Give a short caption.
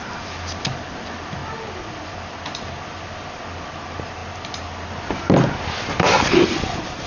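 Handling noise of a plastic water-level switch box: scattered clicks and light knocks as its hinged socket cover and sensor probe are moved about.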